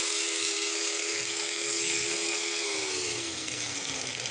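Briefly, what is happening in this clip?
Angle grinder with a cut-off wheel cutting metal exhaust parts: a loud, steady high whine over a harsh hiss.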